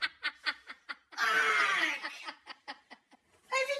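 A man laughing hard in runs of short rapid bursts, with a longer strained stretch of laughter in between and a brief lull before he starts talking near the end.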